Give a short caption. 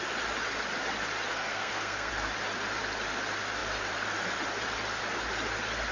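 A stream flowing with a steady rushing of water.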